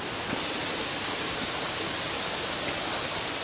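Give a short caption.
A steady, even rushing hiss.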